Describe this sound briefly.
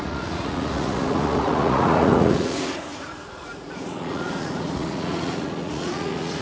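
Bugatti Chiron's quad-turbo W16 passing close by.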